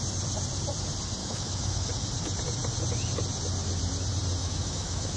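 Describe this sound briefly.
Steady high-pitched insect chorus, crickets, droning throughout, with a few short animal calls over it.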